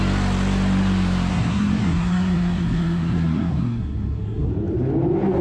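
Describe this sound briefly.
CFMoto CForce 1000 quad's V-twin engine running under throttle as it drives through mud, its pitch rising and falling slightly.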